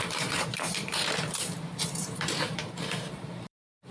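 A thin plastic bag being handled, crinkling and crackling in quick sharp bursts for about three seconds, then quieter, over a steady low hum. The sound cuts out completely for a moment near the end.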